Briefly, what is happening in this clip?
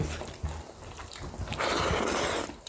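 Close-up eating sounds of people eating rice and chicken-spinach curry by hand: irregular chewing and wet mouth smacks, with fingers mixing rice and curry on steel plates, and a few louder bursts along the way.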